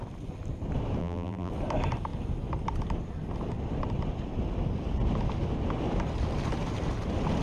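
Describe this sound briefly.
Wind buffeting a helmet-mounted camera's microphone, over the steady rattle and clatter of a mountain bike descending fast over rocks and loose stones.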